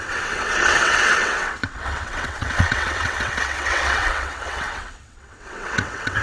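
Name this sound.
skiing on snow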